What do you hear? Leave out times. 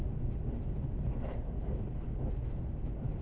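Running noise of a limited express train travelling at speed: a steady rumble with occasional clicks of the wheels over rail joints.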